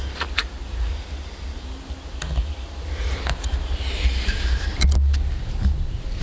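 Wind buffeting the microphone as an uneven low rumble, with a few light clicks and a brief rise of hiss about four seconds in.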